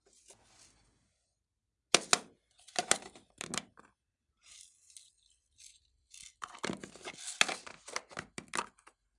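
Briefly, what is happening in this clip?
Makeup containers and applicators handled over a glass dish of slime: clinks, clicks and taps of plastic and glass, with short scraping sounds, coming in clusters with quiet gaps between.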